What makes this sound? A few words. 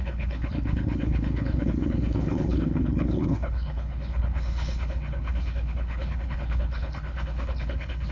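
dog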